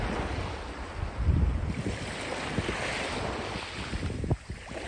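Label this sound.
sea waves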